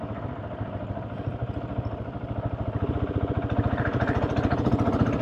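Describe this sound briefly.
GasGas ES700's single-cylinder engine running steadily, with scattered knocks and rattles.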